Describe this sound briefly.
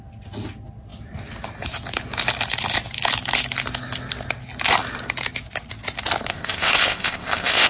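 Foil wrapper of a Pokémon Hidden Fates booster pack crinkling and tearing as it is ripped open by hand.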